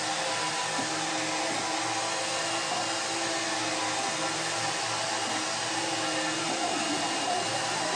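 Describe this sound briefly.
3D printer printing: a steady whir of fans and motors.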